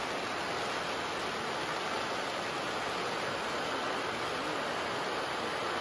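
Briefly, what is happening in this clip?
Three Celtic Fireworks 'Tears of an Angel' firework fountains burning together with a steady, rushing hiss of sparks that slowly grows louder.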